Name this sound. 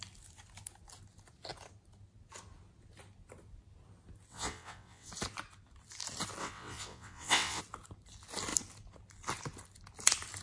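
slime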